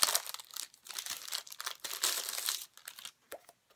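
Packaging being opened by hand, crinkling and rustling for about three seconds, then dying down to a few faint clicks near the end.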